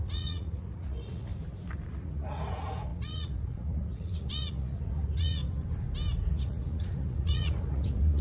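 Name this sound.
zebra finch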